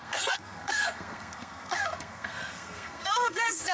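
A young woman coughing and clearing her throat in several short bursts, followed near the end by longer, wavering voiced sounds.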